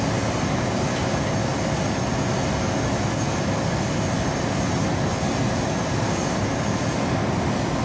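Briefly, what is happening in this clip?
Loud, steady din of industrial processing machinery running, a broad unbroken rumble with a few faint steady tones over it.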